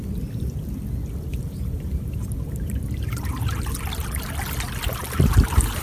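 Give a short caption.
Seawater flowing and trickling through a narrow channel between shore rocks.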